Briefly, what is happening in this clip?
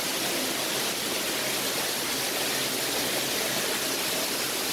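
Steady, even rushing noise like running water.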